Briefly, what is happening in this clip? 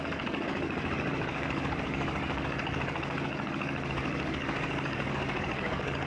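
Small two-bladed helicopter hovering just above the ground close by: a loud, steady, fast rotor chop over a constant engine hum. It starts suddenly a moment in.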